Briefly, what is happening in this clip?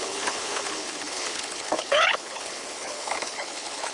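Ratchet wrench clicking in short runs as the screws holding a hydraulic steering helm's mount are driven in, with small metal clicks and two short rising squeaks.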